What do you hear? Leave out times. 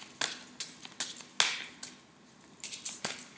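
Tarot cards being shuffled and handled.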